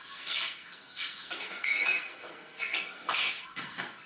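Dishes and cutlery clinking and knocking together in a kitchen sink during washing up, with one sharp ringing clink about two seconds in.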